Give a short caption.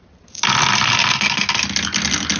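A handful of plastic marbles running through a wooden Quadrilla marble run.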